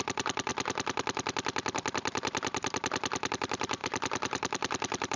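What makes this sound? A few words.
paintball marker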